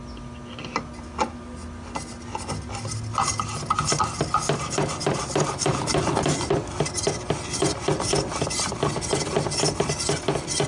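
A plastic pump diffuser being pressed and twisted by hand into the seal plate over the impeller of a Pentair variable speed pool pump, plastic scraping and clicking against plastic. A couple of single clicks come first, then a rapid, irregular run of clicks and scrapes, about four a second, starts about three seconds in.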